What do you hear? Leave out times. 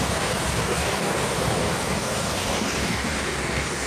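Water pouring from a spout into a stone channel, splashing and rushing steadily.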